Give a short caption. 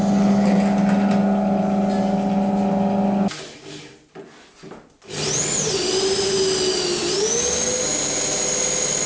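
Benchtop drill press running with a steady hum as its bit bores dowel holes in a softwood board, the cutting heard as scraping over the motor.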